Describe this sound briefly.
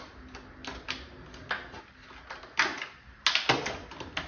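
Scissors snipping through stiff clear plastic packaging, with sharp clicks and crackles as the plastic is cut and handled.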